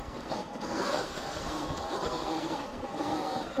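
Sur-Ron electric dirt bike running on a 72 V setup, its motor whine rising and falling in pitch with the throttle, over a steady rush of noise as the bike pushes through wet ferns and bushes.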